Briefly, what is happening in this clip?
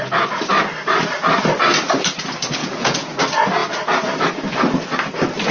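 Large Central Asian Shepherd dog panting quickly and heavily from excitement, with scattered knocks and rustles as it moves among shoes on a tiled floor.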